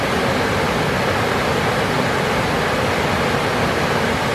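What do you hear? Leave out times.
Rushing whitewater of a rocky river cascade: a steady, loud, even rush of falling water.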